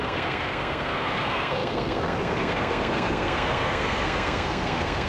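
Tank engine running: a steady, dense rumble with no separate shots or bangs.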